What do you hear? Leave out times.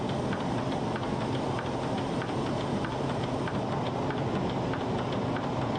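Horizontal stationary steam engine running steadily, steam hissing from around its cylinder and valve gear.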